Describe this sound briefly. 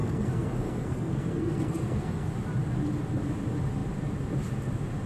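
Steady low rumble of city background noise, traffic and station hum, with no distinct events.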